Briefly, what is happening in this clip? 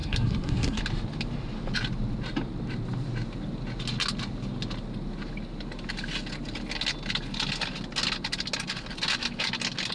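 Steady low rumble of a moving vehicle's cabin under a dense run of light clicks and rattles that never stops.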